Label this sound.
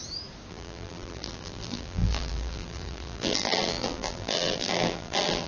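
cat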